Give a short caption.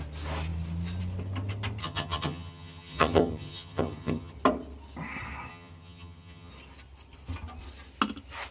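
A small power tool motor runs steadily, its pitch rising a little.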